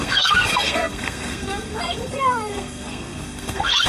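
Girls squealing and shrieking in play, with high rising squeals about half a second in and again just before the end, and shorter vocal sounds between, over a steady low hum.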